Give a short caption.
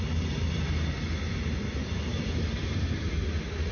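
Train rumbling steadily, a continuous low rumble with faint wavering high tones above it.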